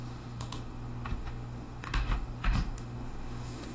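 Typing on a computer keyboard: a few short clusters of quiet keystrokes while the keyword 'synchronized' is entered into Java code.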